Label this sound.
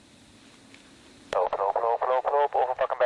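voice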